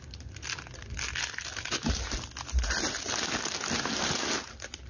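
Plastic snack wrappers and bags crinkling as packs of groceries are handled in a cardboard box, with a couple of dull bumps about two to three seconds in.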